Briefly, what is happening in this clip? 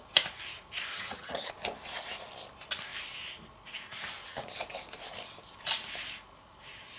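Paper pages of a paperback photobook being turned by hand, a run of separate swishes and rustles with a few sharp flicks.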